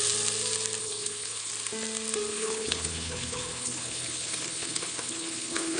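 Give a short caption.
Chopped vegetables, minced meat and rice sizzling as they fry in a stainless steel pot, stirred and scraped with a wooden spoon while tomato paste roasts in with them.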